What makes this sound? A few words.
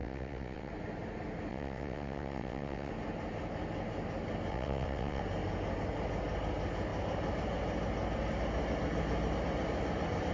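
diesel train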